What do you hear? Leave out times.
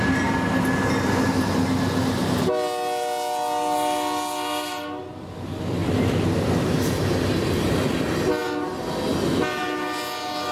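A BNSF GE Dash 9-44CW diesel locomotive leads a short geometry train past. Its rumble builds as it approaches.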